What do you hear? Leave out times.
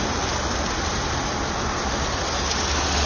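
Wind buffeting the phone's microphone.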